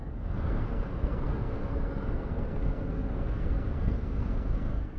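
Adventure motorcycle on the move: wind rushing over the microphone, with the engine running faintly underneath. The rush grows louder about half a second in and eases off near the end.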